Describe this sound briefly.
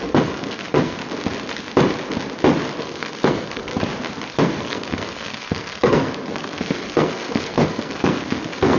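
Aerial fireworks display.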